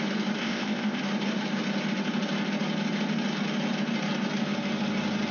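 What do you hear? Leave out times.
Metal lathe running steadily with a strong low hum from its motor and gearing, while a brazed carbide tool takes a facing cut across the spinning workpiece.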